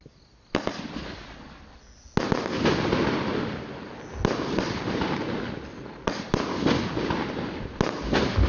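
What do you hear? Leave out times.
Maxsem SB-19-02 'Love of Blue' firework cake, 30 mm calibre with 19 shots, firing its shots one after another.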